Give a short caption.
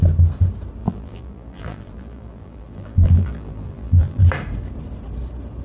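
Kittens scrambling about inside a box: irregular dull thumps and bumps of small bodies and paws against the box, with light scratching.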